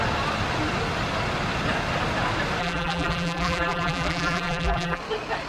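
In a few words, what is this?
bus engine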